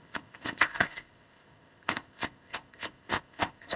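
Tarot deck being shuffled overhand: packets of cards tapping down onto the deck in a steady run of sharp clicks, about three a second, with a short pause about a second in.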